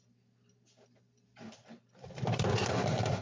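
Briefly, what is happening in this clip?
Rustling and clattering of household things being moved and handled, with a few knocks, as a jug of cooking oil is fetched.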